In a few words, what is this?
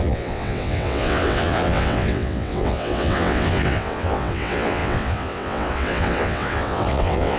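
lake waves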